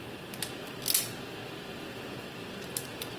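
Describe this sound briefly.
Wire strippers clicking and snipping now and then as fixture wires are handled and twisted together for a splice, a dozen or so sharp clicks.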